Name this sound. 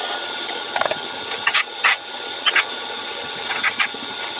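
wood handling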